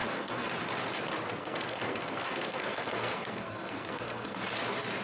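Large sheet of paper crinkling and rustling as it is handled and rolled, a steady run of small crackles.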